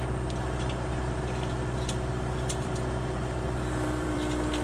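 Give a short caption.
Kubota KX057-4 excavator's diesel engine running steadily, heard from the machine's own cab, with a few faint clicks.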